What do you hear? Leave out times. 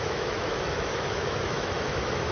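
Thunderstorm ambience: a steady rushing hiss of heavy rain.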